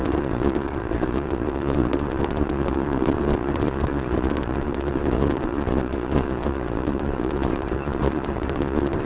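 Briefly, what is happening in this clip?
Steady road and engine noise of a car travelling at highway speed, heard from inside the cabin as a continuous rumble.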